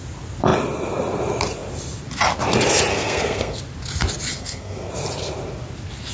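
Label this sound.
paper handling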